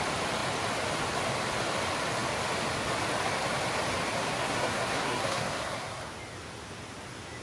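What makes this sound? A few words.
stream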